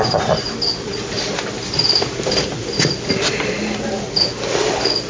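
An insect chirping steadily: short high chirps, about two to three a second, with a few faint knocks and rustles among them.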